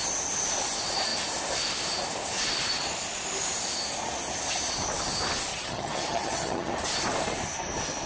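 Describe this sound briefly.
WDM3D ALCO diesel locomotive passing close by.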